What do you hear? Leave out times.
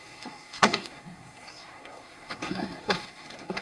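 Wooden and wire bird cages knocking and rattling as they are handled in a pickup truck bed, in a string of sharp clicks and knocks.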